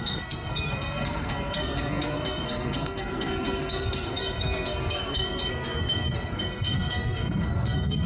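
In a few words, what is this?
crossing bell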